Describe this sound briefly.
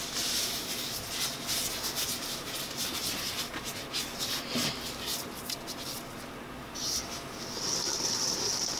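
Rustling and scattered clicks.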